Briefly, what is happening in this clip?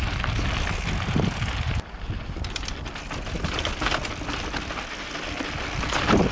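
Mountain bike descending a dirt and gravel trail: heavy wind buffeting on the microphone over tyre noise on the dirt and many short knocks and rattles from the bike over bumps.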